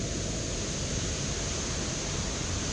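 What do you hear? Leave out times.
Loud, steady rushing of a waterfall.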